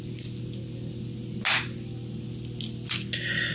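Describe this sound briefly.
Protective plastic film being peeled off a stylus pen by hand.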